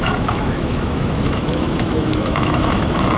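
Bicycle riding over city pavement as heard from a handlebar-mounted camera: steady wind and road rumble, with a few sharp rattling clicks from bumps.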